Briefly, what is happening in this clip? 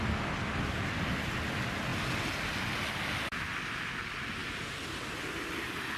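A Munich tram passing close on snow-covered street tracks, a low rumble under the steady hiss of traffic on slushy roads.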